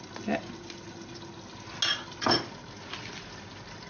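Metal spoon scraping blended okra out of a bowl onto rice in a stainless steel pot, with two sharp clinks of the spoon about half a second apart near the middle.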